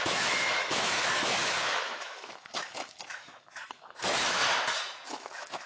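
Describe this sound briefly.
Shot timer start beep.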